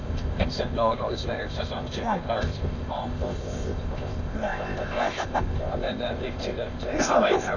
Ventnor, Isle of Wight, UK - conversation on bus about buses
Upper deck of no 3 bus West country holidaymakers discussing buses and the weather, ambient bus noise, H2n recorder
8 November